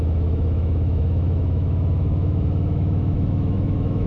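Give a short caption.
Harley-Davidson Fat Boy Lo's V-twin engine running under way on the road.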